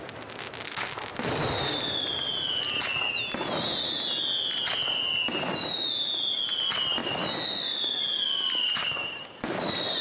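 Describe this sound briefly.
Aerial fireworks display.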